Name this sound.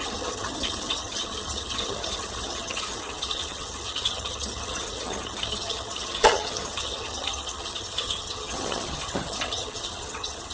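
water tap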